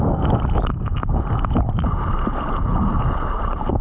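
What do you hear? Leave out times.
Surfer paddling a surfboard through choppy whitewater: hands stroking and splashing, water sloshing and gurgling around the board, with a steady rush of wind and water on the camera's microphone at water level and many small splash ticks.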